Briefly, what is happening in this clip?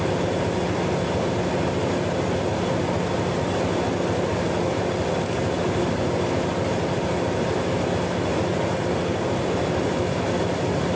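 Class 50 diesel locomotive's English Electric 16-cylinder engine running steadily while it stands at the platform: a loud, even drone with a steady hum through it.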